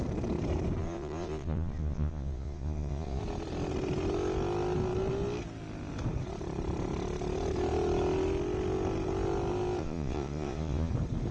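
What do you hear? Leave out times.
Small pit bike engine running as it is ridden, its pitch climbing under throttle and falling back several times.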